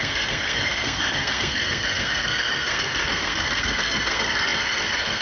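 Small horizontal steam engine running steadily on steam from a vertical boiler, with a steady hiss of steam escaping from the piping.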